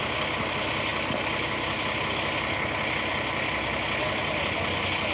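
Peterbilt roll-off truck's diesel engine running steadily, with one short click about a second in.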